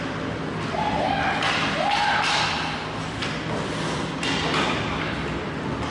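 Ice hockey game sounds in an echoing arena: short scraping and knocking sounds from skates, sticks and puck, loudest about two seconds in, with shouting voices.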